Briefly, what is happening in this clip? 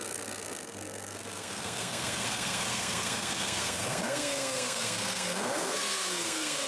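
Ferrari 250 GTO's carburetted 3-litre Colombo V12 being blipped during a tune-up.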